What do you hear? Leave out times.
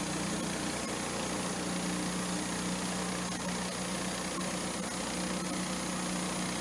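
Range Road RR5022a portable bandsaw mill running steadily, its engine driving the band blade through a log lengthwise.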